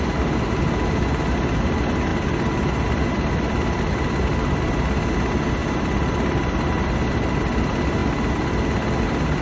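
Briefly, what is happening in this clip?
Helicopter engine and rotor noise heard from inside the cabin: a loud, steady drone with a constant high whine running through it.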